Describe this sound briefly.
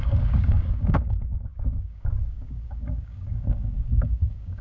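Wind buffeting the microphone on a kayak at sea, with water slapping against the hull.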